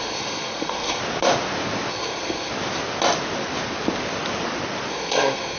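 Metal spoon clinking sharply against a ceramic plate while picking boiled snail meat out: two loud clinks about two seconds apart, with a few fainter ticks between.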